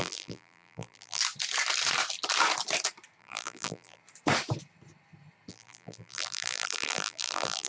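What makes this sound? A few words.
card pack wrapper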